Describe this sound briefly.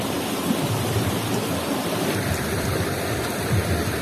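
Shallow river rushing steadily over rocks, an even rushing noise with a low rumble underneath.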